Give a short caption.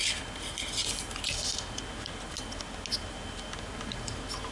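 Origami paper being folded and creased by hand: faint, scattered crinkles and crisp ticks of the paper, coming thickly in short runs through the first two-thirds.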